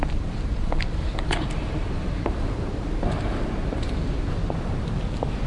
velbert, neviges, marienkirche - velbert, neviges, mariendom
collage of sounds recorded at and in the mariendom-neviges - opening of the main door, walk thru the cathedrale, sounds of people whispering, singing og a choir
project: :resonanzen - neanderland - soundmap nrw: social ambiences/ listen to the people - in & outdoor nearfield recordings, listen to the people